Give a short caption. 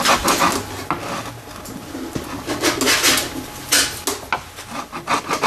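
Scraping and rubbing on the spruce top of an old violin as a small hand tool takes an old paper patch off a reopened crack, in irregular clusters of short strokes.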